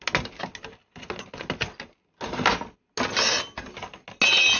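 Handling noise from a VCR circuit board being worked out of its slot and a plastic insulating sheet being handled: a run of clicks and knocks, with two longer crackling scrapes in the second half, the last the loudest.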